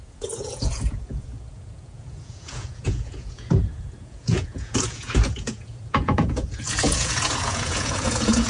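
A plastic water jug thumps onto a wooden counter, with scattered clunks of handling, then water runs from the jug's spigot into a bottle, a steady splashing hiss from about six and a half seconds in.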